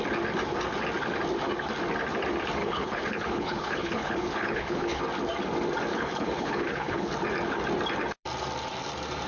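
Gear drive of a home-built coal feeder for a central-heating boiler running: toothed gears meshing with a steady mechanical rattle and whir. The sound cuts out for an instant about eight and a half seconds in, then goes on a little quieter.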